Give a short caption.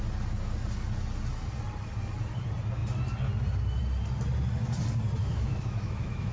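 Karosa B961 city bus engine running under way, a steady deep rumble heard from the cab.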